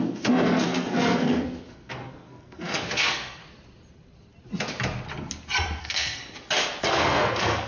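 Steel tools being handled on a workbench: a large pipe wrench taken off a bent leaf-spring blank in a vise and laid down, making a series of short metal clanks and scrapes with a pause in the middle.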